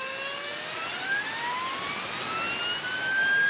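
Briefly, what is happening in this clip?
Homemade turbocharger-based turbine driven by compressed air spooling up.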